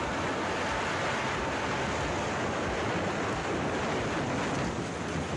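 Loud, steady rushing noise of wind and road noise from a moving car.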